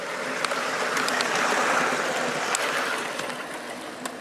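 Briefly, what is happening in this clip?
Ride-on miniature railway locomotive with a rider passing close by.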